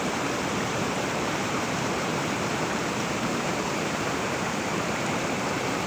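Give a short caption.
Small waterfall splashing into a pool, a steady rush of water.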